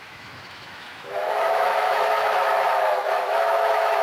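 Victorian Railways J class steam locomotive's whistle sounding a long blast that starts suddenly about a second in, a chord of several steady tones that dips briefly partway through.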